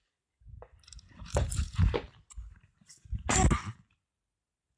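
Handling noise on a handheld camera's microphone: two loud spells of rustling and bumping, the second about three seconds in, as the camera is carried along.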